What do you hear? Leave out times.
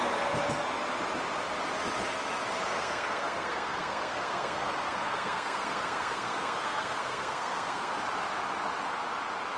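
Steady city traffic noise.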